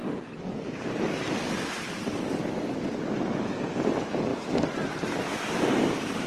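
Small waves washing up on a sandy shore, swelling and fading a few times, with wind buffeting the microphone.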